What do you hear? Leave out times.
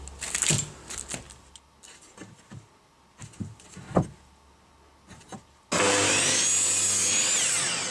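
Pine boards knocked and shuffled on a wooden workbench, a few separate clunks.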